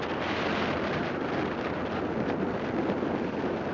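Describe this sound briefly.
Motorcycle pulling away from a stop and riding along a street, with heavy wind noise on the microphone over the engine.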